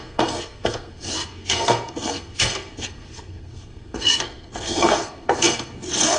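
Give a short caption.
Metal ladle scraping and stirring flour in oil against a non-stick kadhai, cooking a roux for white sauce. Quick repeated strokes.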